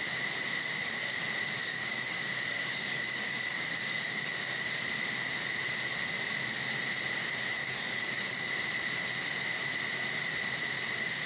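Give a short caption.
F-15SG's twin Pratt & Whitney F100 turbofans running at idle: a steady high turbine whine over a constant rush of jet noise, unchanging throughout.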